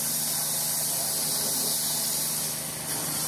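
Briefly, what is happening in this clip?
Hot-water pressure washer spraying a truck's body panel: a steady hiss of water over a constant engine hum.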